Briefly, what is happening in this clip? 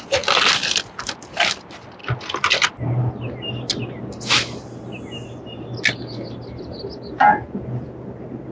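Fishing from an aluminium jon boat.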